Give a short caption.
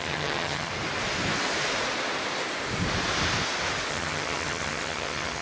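Steady rush of wind and sea.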